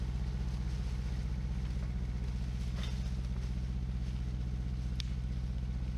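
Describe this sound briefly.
IHI 9VX-3 mini excavator's diesel engine running steadily under work. A few sharp cracks and knocks are heard along the way as the bucket drags a fallen log through brush.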